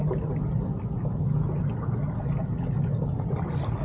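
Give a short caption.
Canal water draining into a concrete culvert pipe: a steady low rumble of flowing water.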